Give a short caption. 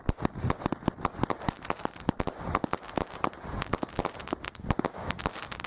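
A fast 70-shot fireworks cake, Wonderful Heaven (DC810), firing without pause.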